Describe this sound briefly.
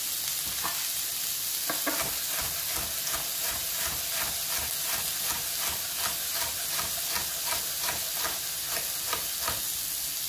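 Chef's knife slicing a red bell pepper into strips on a wooden cutting board: a run of light, even taps.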